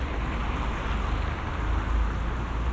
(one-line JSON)
{"title": "Средний проспект В.О., Санкт-Петербург, Россия - traveling by elevator in the business center", "date": "2019-02-09 17:37:00", "description": "Traveling by elevator in the business center.", "latitude": "59.94", "longitude": "30.28", "altitude": "17", "timezone": "Europe/Moscow"}